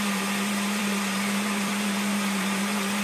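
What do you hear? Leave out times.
Electric countertop blender running steadily, beating eggs and sugar for cake batter: a constant, even motor hum.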